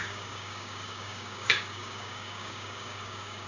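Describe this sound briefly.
Small kitchen knife knocking on a wooden chopping board while nectarines are sliced and pitted: about a dozen sharp, irregular taps.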